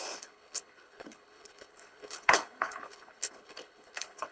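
Close handling noises: a short rustle at the start, then a sharp knock about two and a half seconds in and a few lighter clicks and taps after it.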